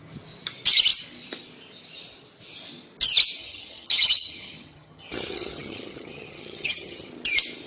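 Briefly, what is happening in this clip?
Fischer's lovebird calling.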